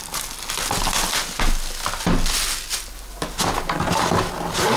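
Plastic shrink wrap crinkling and tearing as it is handled and pulled off an aluminium card briefcase, in irregular rustles, with a sharp knock a little over two seconds in.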